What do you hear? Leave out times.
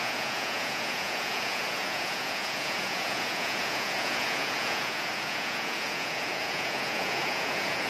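Heavy rain pouring steadily, drumming on a zinc sheet roof.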